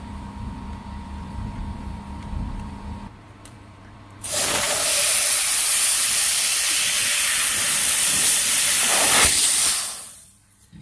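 Handheld fiber laser gun cutting a thin metal plate, its nozzle blowing assist gas in a loud, steady hiss for about six seconds that stops sharply. Before it there is a low machine hum, and near the end a short knock as the cut plate is handled.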